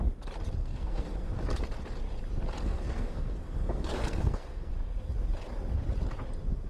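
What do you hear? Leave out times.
Loud, steady wind rush buffeting the microphone of a camera moving fast downhill, with scattered knocks and scrapes from the ride.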